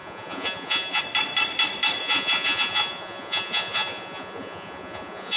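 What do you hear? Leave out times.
A hammer strikes the metal propeller of a long-tail canal boat, the boatman adjusting the blades.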